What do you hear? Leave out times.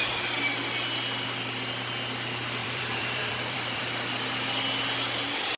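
Table saw cutting walnut blocks.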